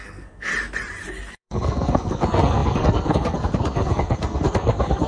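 Strong wind buffeting a phone's microphone: a loud, gusting rumble that starts suddenly about one and a half seconds in, after a short quieter stretch with a faint voice.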